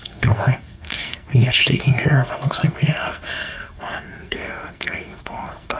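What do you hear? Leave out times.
A man whispering and speaking softly in close-up.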